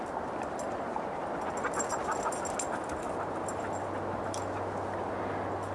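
A dog panting steadily, with a few faint sharp clicks and crackles between about two and three seconds in.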